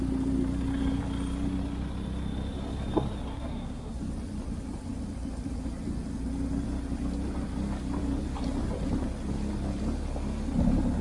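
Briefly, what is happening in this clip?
Motorcycle engine running under way, its note shifting as the throttle changes.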